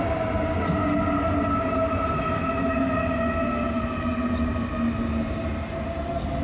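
Red S-Bahn electric multiple unit running along the track as it moves away, its electric traction drive giving a steady whine of several tones over a low rumble of wheels on rails. The lowest tone sinks slightly, and the sound eases off a little near the end.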